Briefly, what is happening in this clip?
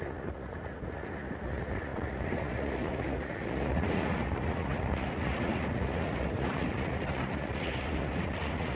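Wind buffeting the microphone on a moving vehicle, a steady rush of wind with road noise underneath.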